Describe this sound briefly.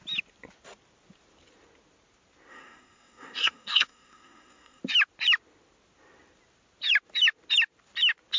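Young chicken peeping loudly, with sharp calls that each fall in pitch.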